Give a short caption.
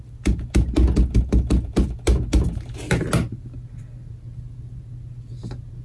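Stamp pad tapped again and again onto a clear acrylic stamp to ink it.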